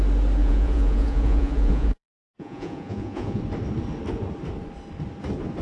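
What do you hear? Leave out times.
SNCF AGC Z 27500 electric regional train pulling out of an underground platform.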